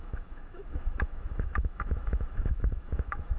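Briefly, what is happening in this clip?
Bicycle being towed fast over a rough grass track, picked up by a camera mounted on the bike: a low rumble from the bumps and wind.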